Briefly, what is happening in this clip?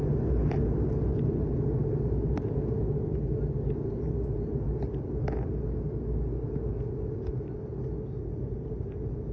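Cabin noise of an ATR 72 turboprop's engines and propellers during landing: a steady loud rumble.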